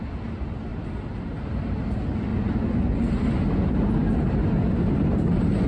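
New York City subway train of R32 cars hauling restored R10 and R16 cars, heard as it approaches through the tunnel. Its low rumble builds steadily louder from about two seconds in.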